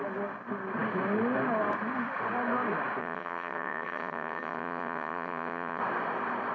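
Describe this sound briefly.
Hammarlund HQ-100A valve communications receiver being tuned across the band: a steady hiss of static, with snatches of garbled voices and wavering whistles drifting in and out as stations pass.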